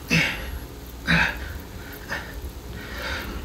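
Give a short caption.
A man breathing hard through a set of push-ups.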